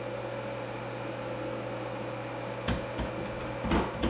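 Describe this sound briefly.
Steady electrical hum of shop equipment.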